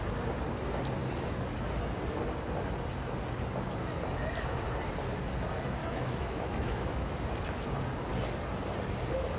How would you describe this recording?
Town hall square of Tartu Estonia